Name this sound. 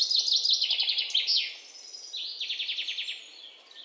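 birds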